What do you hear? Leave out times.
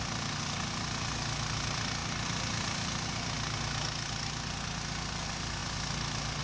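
Engine of a Hudson portable band sawmill running steadily under load as its blade saws through a log.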